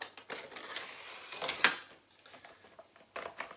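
Cardboard and clear plastic packaging of a boxed vinyl bobblehead being opened and the plastic insert slid out: irregular clicks and rustling scrapes, the loudest scrape about one and a half seconds in.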